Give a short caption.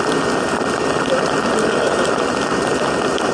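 Light rain pattering, with scattered drip taps over a steady hiss.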